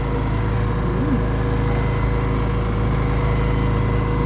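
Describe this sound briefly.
Boat engine running steadily at an even speed: a constant drone with a fixed whine over it.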